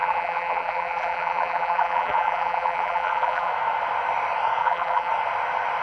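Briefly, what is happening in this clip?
Steady fan hiss of an E402 electric locomotive's traction-motor blowers, recorded from the real engine and played by the sound decoder of an Acme E402B model through its small speaker, with no deep tones. A faint higher whine wavers up and down in pitch above the hiss.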